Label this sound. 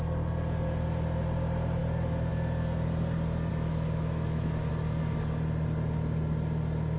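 UTV engine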